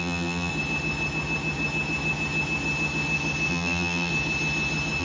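Front-loading washing machine spinning a half load: a steady hum with a fast, even low pulsing rumble, and a thin steady high tone over it.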